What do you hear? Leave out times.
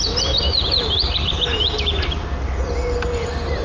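Small songbirds calling: scattered thin chirps and whistles.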